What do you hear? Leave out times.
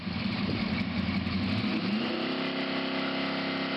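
Drag-racing cars' engines at full throttle down the strip.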